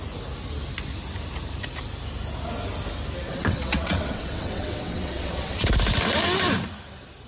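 Air impact wrench with a lug nut socket hammering on a wheel lug nut in one burst of about a second, winding down in pitch as it stops. A few light metal clicks come before it as the socket is fitted and seated on the nut.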